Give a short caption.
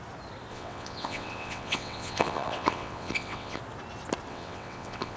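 Outdoor tennis-court ambience with about nine scattered sharp pops of tennis balls bouncing or being struck, unevenly spaced.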